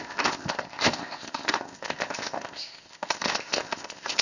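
A clear plastic packaging bag crinkling and crackling as hands handle it, in a run of irregular crackles.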